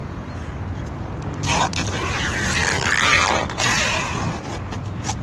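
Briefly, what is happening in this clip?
Clear packing tape being pulled off the roll and wrapped around a person.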